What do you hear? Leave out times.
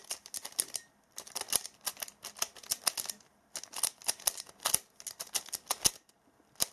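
Plastic Pyraminx puzzle being turned fast with finger tricks.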